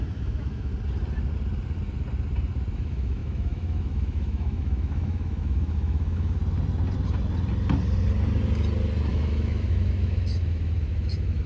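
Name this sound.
tractor engine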